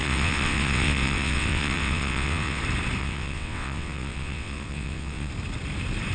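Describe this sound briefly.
Wind rushing over a body-mounted camera microphone in paraglider flight.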